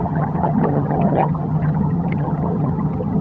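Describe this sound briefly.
Underwater reef ambience picked up by the camera: a steady low hum with many faint, scattered crackles and ticks throughout.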